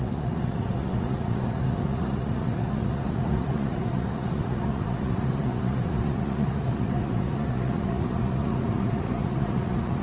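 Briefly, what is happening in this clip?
Steady low mechanical hum and rumble with a few faint steady tones on top, unchanging throughout.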